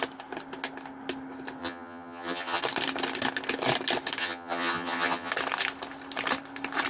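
Plastic snack bag of Goldfish crackers crinkling as it is handled and worked open, an irregular run of crackles that grows busier about two seconds in. A faint steady hum lies underneath.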